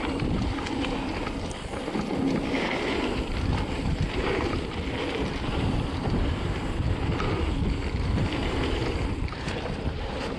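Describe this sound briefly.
Wind buffeting the microphone, with frequent irregular knocks and rattles throughout.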